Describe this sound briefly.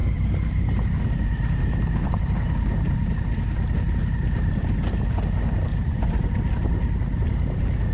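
Adventure motorcycle under way: a steady engine drone buried in heavy wind rumble on the microphone. Small clicks and knocks run through it, along with a faint steady high whine.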